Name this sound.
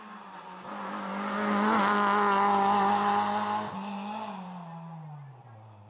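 rally car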